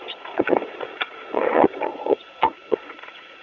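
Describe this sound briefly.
Scattered knocks, scrapes and rustles from a crew member handling the fabric cover and fittings of an open hatch on the International Space Station, heard over the steady hum of the station's equipment.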